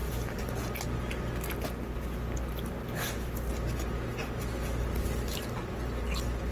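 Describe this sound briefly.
A 15½-year-old greyhound licking and chewing the last crumbs off a paper plate: scattered small clicks and wet smacks, irregular, over a steady low hum.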